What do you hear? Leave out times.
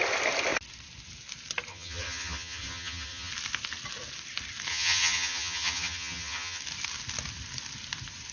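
Chopped onions sizzling in a pan over a wood fire, a steady frying hiss, with the scrape and clicks of a spoon stirring them.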